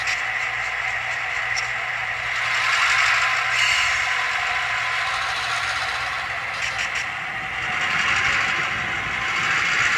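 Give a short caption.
Sound-decoder diesel engine sound from a pair of HO-scale model locomotives, an Athearn GP15-1 and an Atlas MP15 running SoundTraxx Tsunami2 decoders, played through their small onboard speakers as they run along the track.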